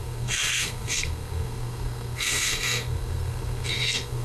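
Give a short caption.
A man sniffing snuff sharply up his nose from his hand: several short sniffs.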